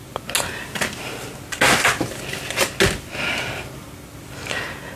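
Plastic-sleeved, card-backed rubber stamp packages being handled and shuffled by hand: a few light crinkles and taps, the sharpest about two seconds in.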